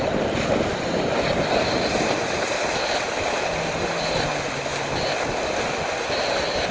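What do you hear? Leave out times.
Water rushing and splashing along the hull of a heeled sailboat under sail, with wind buffeting the microphone.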